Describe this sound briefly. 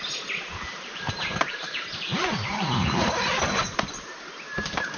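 Outdoor bush ambience with birds calling.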